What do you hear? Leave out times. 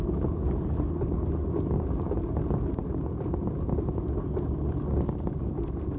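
Steady wind rush and road rumble from a bicycle rolling over pavement, picked up by a handlebar-mounted GoPro, with a few faint clicks and rattles.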